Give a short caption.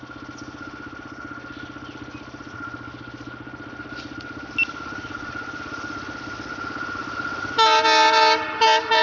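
A WDM-3A diesel-electric locomotive's 16-cylinder ALCO engine runs steadily as the train approaches, growing slowly louder.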